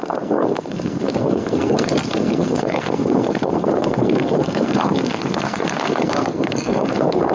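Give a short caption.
Wind buffeting a handheld camera's microphone while riding a bicycle: a loud, uneven rush of noise with rattles and knocks from handling.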